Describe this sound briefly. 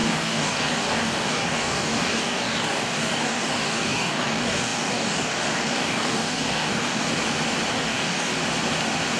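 Steady, even rush of cabin noise on an Airbus A320 flight deck while taxiing: air-conditioning and ventilation airflow over the engines running at taxi power, unchanging throughout.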